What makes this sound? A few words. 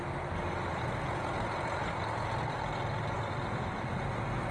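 diesel train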